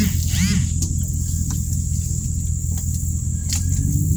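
Dodge Ram pickup's engine running at low speed, a steady low rumble heard from inside the cab as the truck drives over rough, grassy ground, picking up slightly near the end. Two short squeaky chirps come near the start, and a few light ticks follow.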